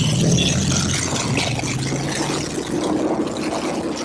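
Motorcycle and scooter engines running in slow, crowded street traffic, a steady low drone under general traffic noise, with a short high beep at the very start.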